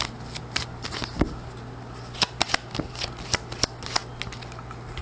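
Tarot cards being gathered up and shuffled by hand: irregular quick card snaps and slides, busiest around the middle, over a faint steady low hum.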